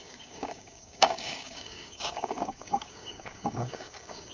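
Plastic bag and bucket being handled: scattered rustles and light knocks, the sharpest about a second in, over faint outdoor background noise.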